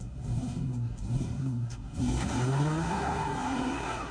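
LS-swapped V8 car engine running with an uneven, pulsing note, then revving up as the car pulls away: the pitch climbs steadily from about two seconds in, dips briefly near the end and rises again.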